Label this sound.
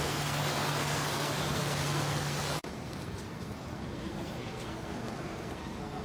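wind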